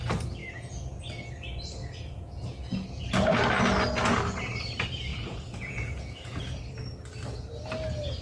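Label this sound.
bird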